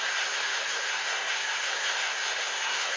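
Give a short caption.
John Deere 5400's three-cylinder diesel engine cranking steadily on the starter without firing, with the throttle at high idle and the injector lines cracked open to bleed air from the fuel system.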